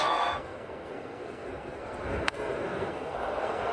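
Ballpark crowd cheering a home run, cut off abruptly about half a second in. A low, steady stadium crowd murmur follows, with a single sharp click near the middle.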